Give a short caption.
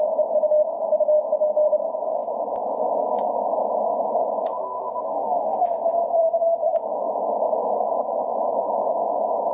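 Morse code (CW) signal of the 3D2EU DXpedition station received on the 30-metre amateur band: a keyed tone near 600 Hz over the receiver's band hiss. A few times other tones slide in pitch as the receiver is tuned across the band.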